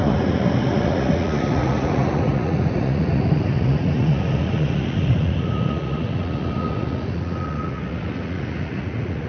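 Jet airliner's engines rumbling overhead, slowly fading as the plane moves away.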